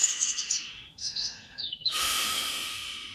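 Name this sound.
mouth inflating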